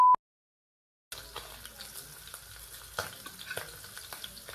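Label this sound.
frying fish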